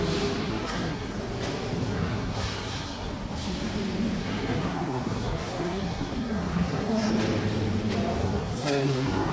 unterhalb der freitragenden wendeltreppe mit 164 gusseisernen stufen
beneath the spiral stair
the city, the country & me: october, 2008